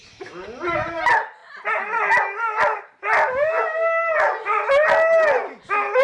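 Husky howling, screaming her head off in a string of about five long, wavering calls, each about a second long, with short breaks between.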